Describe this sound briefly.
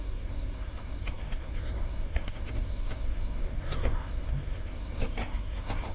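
Typing on a computer keyboard: irregular keystrokes clicking, over a steady low hum.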